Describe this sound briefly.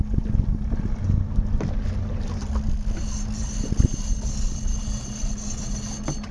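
Sportfishing boat's engine running steadily, with wind buffeting the microphone and occasional knocks.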